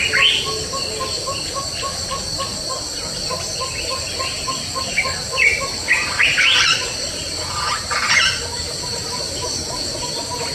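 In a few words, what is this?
birds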